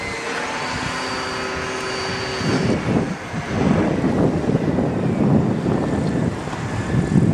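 Electric radio-controlled helicopter flying overhead: a steady electric-motor whine with rotor noise, turning louder and rougher about two and a half seconds in.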